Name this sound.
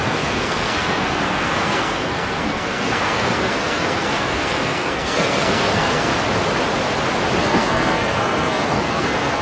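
ocean waves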